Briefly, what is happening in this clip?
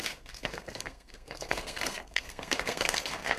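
Thin plastic bag crinkling and rustling as kerupuk crackers are pulled out of it by hand, an irregular crackle without pause.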